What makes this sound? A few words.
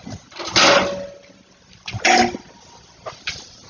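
appliance beep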